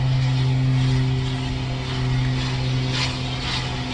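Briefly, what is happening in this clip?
Steam locomotive approaching along the line with a steady low drone throughout.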